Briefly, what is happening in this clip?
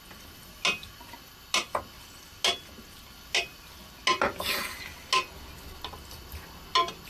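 Metal spoon scraping and clinking against a stainless steel saucepan as chunks of potato and carrot are turned over and basted in hot oil.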